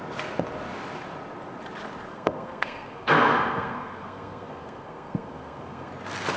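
Steady background hum with a few short sharp knocks and two louder, softer bumps, one about halfway through and one near the end.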